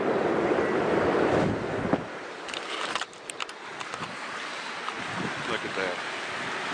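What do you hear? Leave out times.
Steady rushing noise of wind and river water on the camera's microphone.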